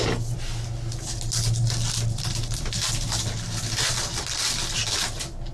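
Foil trading-card pack wrapper crinkling and tearing as it is ripped open by hand, in irregular crackles and sharp snaps, over a low steady hum.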